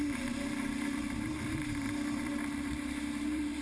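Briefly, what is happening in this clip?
Excavator engine and hydraulics running steadily, heard from inside the cab. The tone rises briefly several times as the hydraulics take load, swinging and tilting the gravel-spreading bucket.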